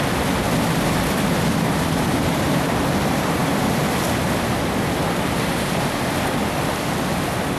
柚子湖, Lüdao Township - sound of the waves
behind the rock, sound of the waves
Zoom H2n MS +XY